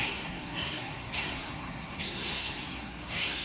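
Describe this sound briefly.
Heat shrink tunnel's roller conveyor running with a steady machine noise, broken by irregular metallic clinks and clatter as the metal bus bars ride over the rollers.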